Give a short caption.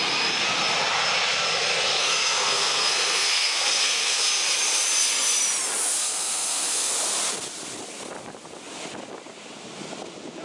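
Boeing 757's twin jet engines on a low final approach, a loud roar that builds as it comes over.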